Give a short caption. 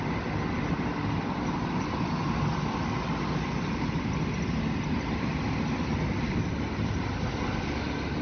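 Steady low rumble of motor vehicle and road noise, unbroken throughout.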